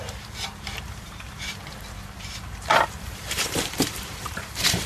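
A few sharp wooden clicks and knocks of small sticks being handled at a rocket stove's fuel opening, the loudest about three seconds in and a few lighter ones after it.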